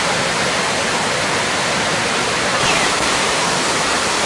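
Steady rushing of a mountain waterfall and its creek cascading down a rocky canyon.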